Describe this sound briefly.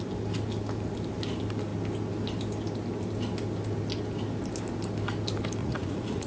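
A slow loris chewing a small piece of food, with quick irregular crunching clicks over a steady low hum.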